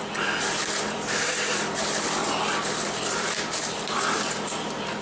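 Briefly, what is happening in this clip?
Popcorn rustling and clicking in a plastic bowl as a hand digs through it, with scattered small crackles of handling and chewing.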